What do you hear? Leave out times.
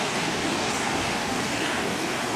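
Ocean surf washing up a beach close by: a steady rushing hiss of breaking waves and foam with no distinct single crashes.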